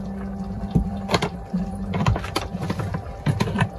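Irregular clicks and knocks of a wooden spoon against a metal cooking pot as chicken is stirred, over a steady low hum.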